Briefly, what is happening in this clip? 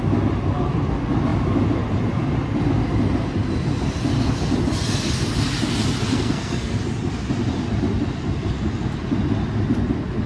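Tokaido Shinkansen Nozomi bullet train pulling into the station alongside the platform: a loud, steady rumble of the cars rolling past.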